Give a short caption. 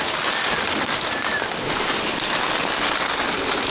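Handfuls of freshly picked tea leaves rustling and crinkling in soft surges as they are scooped from a bamboo basket and tossed out to spread on mats for sun-withering.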